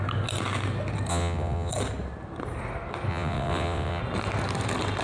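Crunching and chewing of a fairly hard MuscleTech NitroTech nacho cheese protein chip, close to a clip-on microphone. The crunches are sharp and irregular, the loudest about two seconds in.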